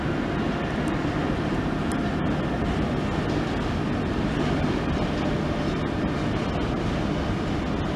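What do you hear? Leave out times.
About eight sharp, ringing metallic knocks, irregularly spaced, over a steady low engine hum. After a sudden break, a freight train of loaded hopper wagons hauled by an E.483 electric locomotive passes with a steady rolling rumble of wheels on rail.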